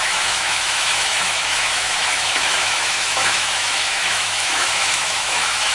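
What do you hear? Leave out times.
Tomato curry sizzling steadily in a nonstick frying pan, stirred with a wooden spatula that now and then taps the pan lightly.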